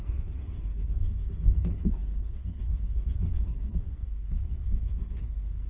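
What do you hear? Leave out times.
Rubber eraser rubbing back and forth across drawing paper, erasing pencil lines.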